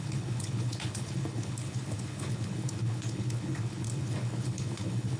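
Wood fire crackling in a fireplace: faint, irregular small pops and snaps, with a sharper pair of pops about a second in, over a low steady hum.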